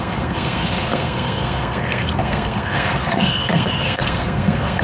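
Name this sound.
duck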